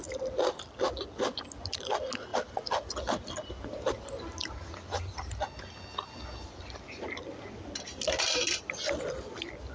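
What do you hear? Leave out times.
A person eating.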